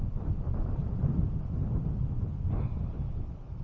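Wind buffeting the microphone over a low, uneven rumble of travel along the road.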